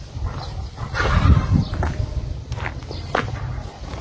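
Footsteps on a dirt road over a steady low rumble, with a louder noisy burst a little after a second in and a few sharp clicks near the end.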